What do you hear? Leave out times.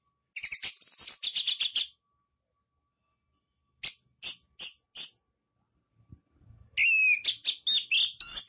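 Orange-headed thrush (anis merah) singing loud phrases of sharp, sweeping whistled notes.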